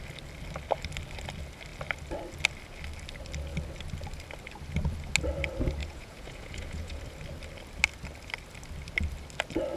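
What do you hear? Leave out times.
Underwater sound over a reef, heard through a submerged camera: a steady low rumble of water.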